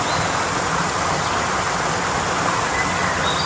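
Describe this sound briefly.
Outdoor forest ambience.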